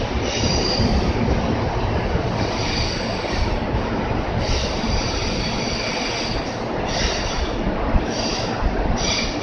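JR Central electric commuter train running along a station platform: steady wheel-and-rail noise, with high wheel squeals that come and go and one sharp knock about seven and a half seconds in.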